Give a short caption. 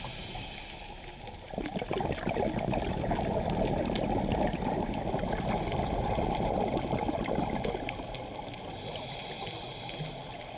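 Scuba diver's exhaled bubbles and regulator, heard muffled underwater through a camera housing.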